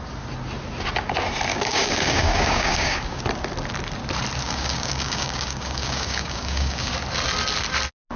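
Plastic cling wrap crinkling as it is stretched over a small glass jar and pressed around the rim. The rustling is loudest about one and a half to two and a half seconds in and cuts off abruptly near the end.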